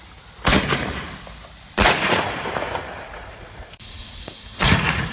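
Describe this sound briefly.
Consumer firework canister shells going off.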